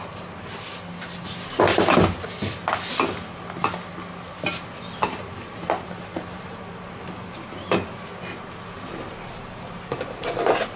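Knocking and clattering of a plastic food container being handled as sticky pizza dough is worked out of it: a quick burst of clatter about two seconds in, then scattered single knocks and another short flurry near the end.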